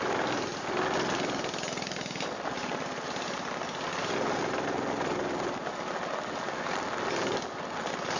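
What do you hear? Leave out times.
Predator single-cylinder four-stroke engines of minibikes running under throttle on a dirt track, under a steady rushing noise.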